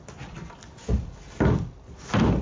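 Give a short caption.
Wooden knocks as a lumber board and a combination square are shifted and set down on a plywood layout table: about five separate knocks.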